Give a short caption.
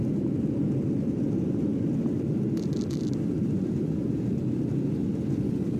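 Jet airliner cabin noise while rolling down the runway after touchdown: a loud, steady low rumble of the engines and the wheels on the tarmac.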